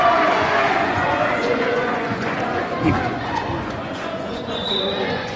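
Gymnasium crowd noise between rallies: many spectators and players calling out and talking over one another, dying down over a few seconds, with a single thud about two and a half seconds in.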